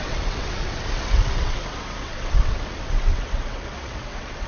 Sunday afternoon, recorded from the window of my flat.
Co. Dublin City, Ireland, 18 July 2010, 16:00